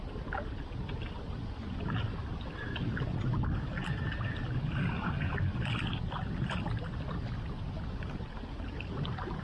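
Wind buffeting the microphone with a steady low rumble, while small waves lap and splash among shoreline rocks in a run of little clicks and splashes.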